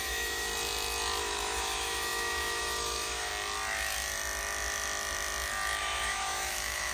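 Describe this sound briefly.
Electric dog-grooming clippers with a #40 blade running steadily as they shave a Bedlington Terrier puppy's ears: an even motor hum.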